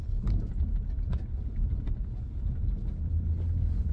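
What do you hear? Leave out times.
Steady low rumble of a car being driven, heard inside the cabin.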